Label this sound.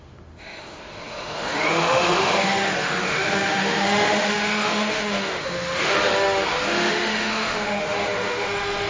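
drone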